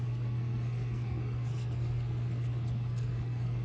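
Steady low room hum with an even hiss, and a couple of faint soft rustles of trading cards being slid from hand to hand.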